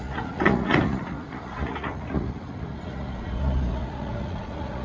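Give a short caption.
Sumitomo SH490 hydraulic excavator's diesel engine running steadily as the bucket digs into the trench.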